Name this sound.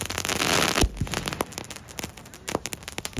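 firework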